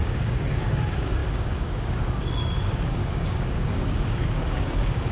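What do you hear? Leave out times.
Steady low rumble of a Sumitomo excavator's diesel engine running.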